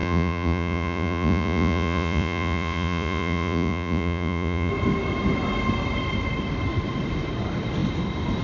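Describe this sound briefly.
LNER Azuma high-speed train running past along the platform. Its wheels give a steady rumble with irregular clatter, under a steady high-pitched whine.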